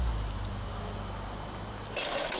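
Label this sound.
metal clinking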